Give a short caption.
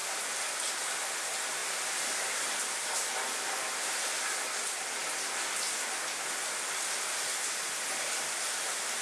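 Gentle rain shower falling on a cruise ship's mostly metal balcony and railing: a steady hiss dotted with many small drop ticks that rattle around the metal.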